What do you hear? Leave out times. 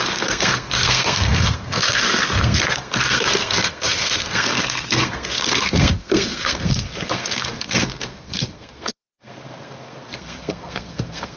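Slime being pressed and squished by hand, giving dense crackling and popping clicks, in a few separate takes broken by two short silences.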